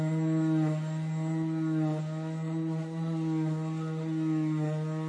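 Bielmeier corded electric mouse (detail) sander, a single-speed model, running at full speed on a strip of wood with a 60-grit pad. It makes a steady, loud buzzing hum, and its note wavers slightly as it is pressed on the wood.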